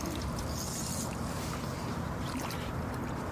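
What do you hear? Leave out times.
Steady low hum of a boat on the water, with a few sharp knocks and two short bursts of rapid high clicking while a hooked striped bass is played at the surface.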